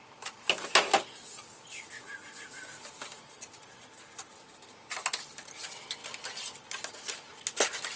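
A small cardboard box and its inserts being handled: the lid slid off and the inner pieces taken out. Several sharp taps and knocks, the loudest about a second in, with light scraping and rubbing between them.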